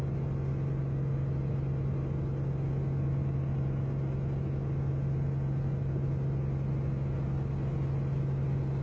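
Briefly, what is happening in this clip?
Helicopter engine and rotors droning steadily, heard from inside the cabin in flight, with a strong low hum.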